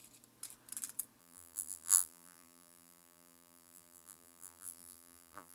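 Light clicks and taps of small model-kit parts and tools being handled on a workbench, with one sharper click about one and a half seconds in, over a faint steady low hum.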